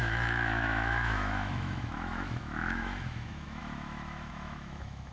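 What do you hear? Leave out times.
Dirt bike engines running at trail speed, with the pitch rising and falling as the throttle is worked.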